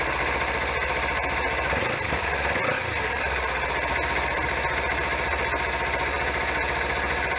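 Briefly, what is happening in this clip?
2013 Kawasaki Ninja 300's parallel-twin engine idling steadily in neutral, run after an oil change so the fresh oil circulates through the new filter.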